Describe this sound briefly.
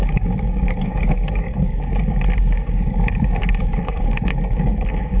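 Continuous loud rumbling and rattling of a mountain bike rolling down a rocky dirt track: tyres over loose stones and the bike jolting, with a deep low rumble underneath.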